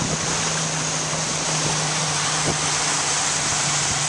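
Outboard motor of a small boat running steadily under way: an even low hum beneath a constant hiss of wind on the microphone and rushing water from the wake.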